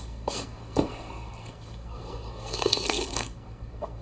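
Wet close-miked chewing and mouth sounds of a person eating. There are a few sharp clicks early on, then a denser, louder burst of wet slurping and smacking about three seconds in.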